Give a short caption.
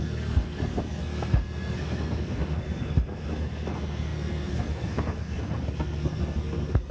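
Bus engine running with a steady low drone, mixed with wind buffeting the microphone held out of the open window. A few brief knocks are heard along the way.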